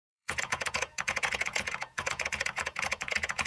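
Typing on a computer keyboard: a quick run of key clicks begins about half a second in, breaks off briefly near the middle, then runs on.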